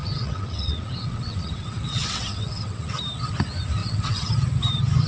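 Rural field ambience: small birds chirping in short calls over and over, with a faint steady high-pitched tone and a low rumble of wind.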